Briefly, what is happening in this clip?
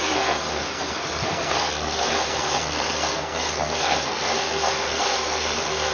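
Mini high-pressure washer running steadily, its pump motor humming under the hiss of the water jet spraying onto a scooter.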